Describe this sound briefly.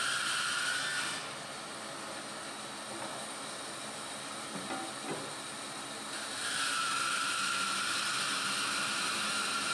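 Laguna bandsaw ripping a log lengthwise into lumber.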